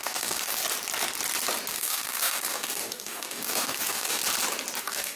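Packaging crinkling and rustling in irregular crackles as it is handled.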